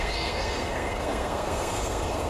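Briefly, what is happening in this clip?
Songbirds calling over a steady low outdoor background.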